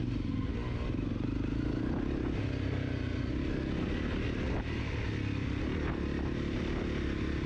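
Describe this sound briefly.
Honda CRF250L's single-cylinder four-stroke engine running on the move, its pitch rising and falling with the throttle, with occasional knocks from the bike over rough ground.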